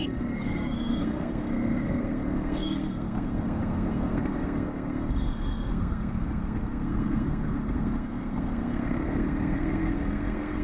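Yamaha RX100's air-cooled 98cc single-cylinder two-stroke engine running steadily while riding in traffic, with low wind rumble on the microphone. The engine note picks up a little near the end.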